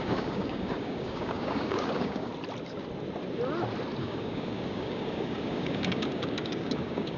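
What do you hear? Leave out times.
Sea water sloshing and lapping at the side of a small boat, with wind buffeting the microphone.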